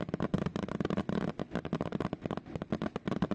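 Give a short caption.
Aerial fireworks display: a dense, unbroken barrage of shell bursts and crackling.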